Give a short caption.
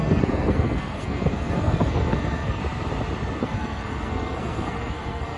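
Caterpillar M318F wheeled excavator's diesel engine running as the machine drives and works its hydraulic boom.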